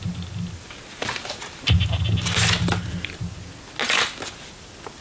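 Pages of a paperback manga rustling and swishing as the book is leafed through and handled, a few short papery swishes. A low hummed "mmm" at the start and again about two seconds in.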